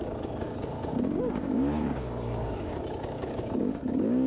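2014 KTM 300 XC-W two-stroke dirt bike engine running at low speed, blipped up in two quick revs, about one and a half seconds in and again near the end.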